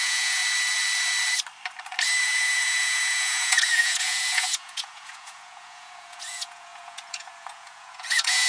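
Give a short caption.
Cordless drill running with a steady high whine as it bores holes through the skid steer's steel cab panel.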